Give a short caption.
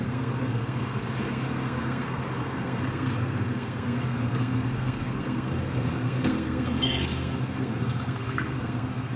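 Raw squid being cleaned by hand over a stainless-steel colander: soft wet handling against a steady background hum.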